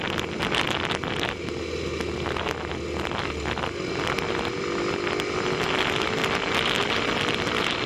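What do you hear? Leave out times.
Motorcycle engine running at a steady cruising speed, its note wavering slightly in pitch, with wind rushing over the microphone.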